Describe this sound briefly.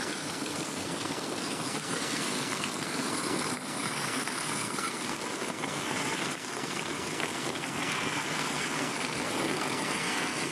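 Bosch dishwasher running a wash: its newly fitted combined heater and circulation pump running, with water spraying inside the tub, a steady rush of water.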